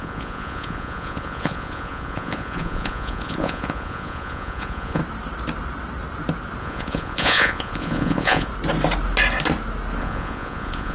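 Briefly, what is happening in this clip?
Origami paper being folded and creased by hand: small crinkles, rustles and clicks.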